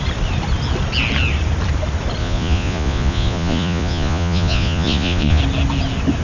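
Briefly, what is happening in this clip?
Low rumble of wind and water against a bass boat on open water.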